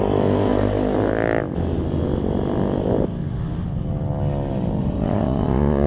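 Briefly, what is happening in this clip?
Supermoto motorcycles taking a tight hairpin one after another, each engine dropping in pitch as the rider brakes in and rising again as it accelerates out.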